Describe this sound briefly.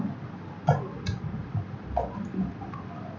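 Irregular, scattered clicks of a computer keyboard and mouse while code is typed, a handful of sharper clicks standing out from the softer key taps.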